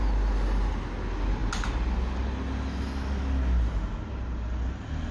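A computer keyboard key pressed once, a sharp click about one and a half seconds in, over a steady low rumble and hiss.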